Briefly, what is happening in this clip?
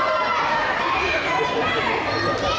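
Crowd chatter: many people talking at once with children's voices among them, no single voice standing out.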